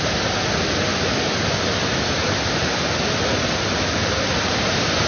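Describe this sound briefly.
Rushing water of a tiered waterfall pouring into pools, a steady wash of noise.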